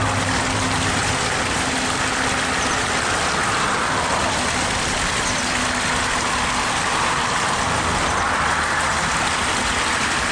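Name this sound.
urine stream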